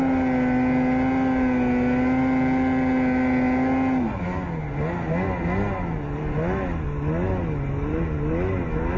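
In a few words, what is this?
snowmobile engine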